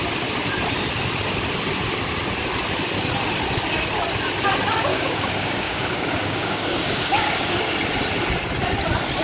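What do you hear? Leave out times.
Steady wind rumble on the microphone, with faint voices of people talking in the background.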